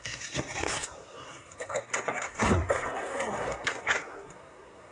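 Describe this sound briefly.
Handling and movement noise.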